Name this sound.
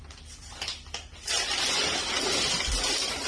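plastic wrap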